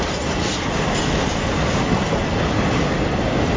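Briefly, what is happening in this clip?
Container freight train passing close by at speed: the container wagons' wheels run steadily and loudly on the rails, with no break.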